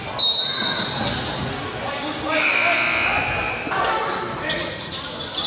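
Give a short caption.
Basketball game sounds echoing in a gymnasium: a ball bouncing on the hardwood floor, sneakers squeaking, and the chatter of players and spectators.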